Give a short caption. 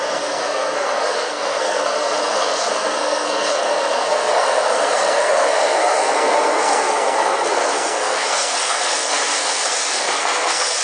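Freight train of tank wagons hauled by a diesel locomotive passing close by: the locomotive's engine sound builds as it comes near.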